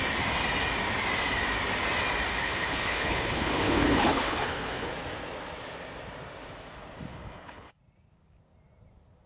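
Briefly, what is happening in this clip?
An ÖBB Railjet express passing at speed, its wheels rumbling on the rails.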